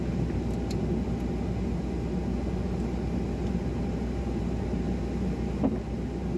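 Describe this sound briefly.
Car cabin noise while the car idles in traffic: a steady low engine hum and rumble, with a few scattered sharp clicks.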